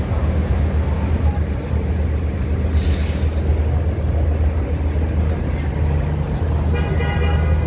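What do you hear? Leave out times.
City street traffic: a steady low engine rumble from idling vehicles.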